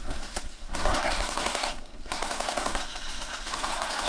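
Airsoft guns firing rapid full-auto bursts, a fast stream of sharp clicks broken by short pauses about one and two seconds in.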